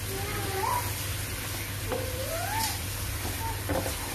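Chicken necks sizzling in hot oil in an aluminium pot while a spatula stirs and scrapes them, with a few sharp clicks of the spatula on the pot. A few short rising whining tones sound over the sizzle, about a second in and again near the middle.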